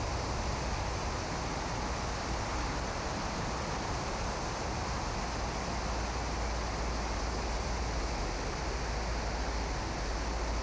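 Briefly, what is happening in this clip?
Steady rushing noise of a Maule M5-180C light aircraft in flight, heard from a camera mounted outside on the wing: the airstream buffets the microphone, with the engine and propeller blended in. It is heavy at the low end and unbroken.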